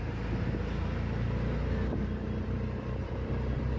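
Steady low engine drone and road noise from inside a moving CNG auto-rickshaw.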